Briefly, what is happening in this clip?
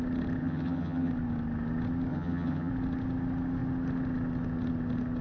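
Snowmobile engine running steadily under way.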